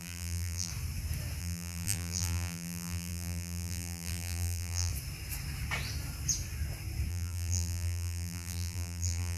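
A small bird calling outdoors: short, high chirps that drop in pitch, repeated about every second and a half, with one longer falling call a little past the middle, over a steady low rumble.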